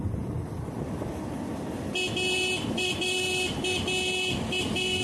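Vehicle horn honked in several short blasts, starting a little under halfway through, over the rumble and wind noise of a vehicle driving on a winding road.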